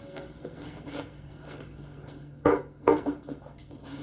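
Plastic bottle pushed around on a marble floor by a puppy: light scuffing, then a quick run of hollow knocks a little past halfway.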